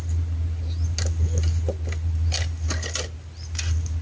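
Spinning reel being cranked, its gears whirring and clicking, over a steady low rumble.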